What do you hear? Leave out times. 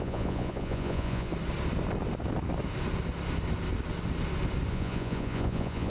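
Motorcycle riding at steady speed: a constant engine hum mixed with road noise and wind buffeting the microphone.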